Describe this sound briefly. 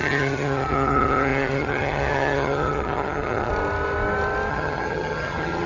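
Flite Test Monster Radial electric motor and propeller on a large RC Cessna model whirring as it taxis.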